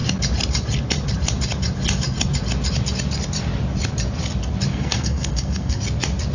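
Eight-and-a-half-inch Monk straight grooming shears snipping through a Goldendoodle's coat: a quick, uneven run of faint, crisp snips, several a second.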